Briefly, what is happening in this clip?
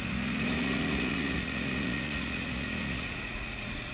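ATV (quad bike) engine running while being ridden, heard up close from the machine. Its pitch rises and falls several times as the throttle is opened and eased off.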